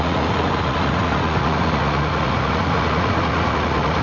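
Cessna 150's four-cylinder Continental O-200 engine and propeller running steadily, heard from inside the cabin.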